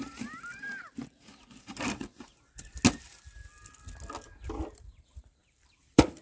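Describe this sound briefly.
A metal bucket of wet mortar is tipped out and knocked against a concrete-block wall: about six sharp knocks and thuds with scraping between them.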